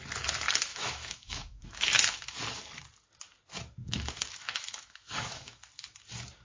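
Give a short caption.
Bead-filled crunchy slime being pressed and kneaded by hand, crackling and clicking in irregular bursts with short pauses between squeezes.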